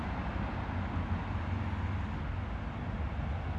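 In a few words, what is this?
ambient noise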